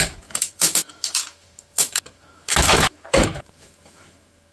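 Packaging being handled and opened by hand: a run of irregular sharp clicks, taps and short scrapes, then quiet for about the last second.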